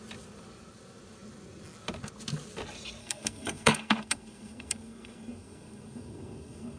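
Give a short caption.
A honey bee colony's steady buzzing hum close to the microphone.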